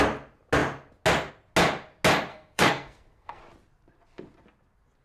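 Hammer driving nails into a wooden board: six sharp strikes about two a second, each ringing briefly, then two lighter taps near the end.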